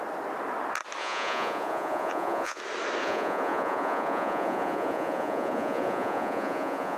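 Two sharp cracks of a PCP air rifle firing, about a second and a half apart, over a steady rushing noise that cuts off near the end.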